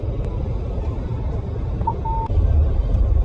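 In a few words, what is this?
SUV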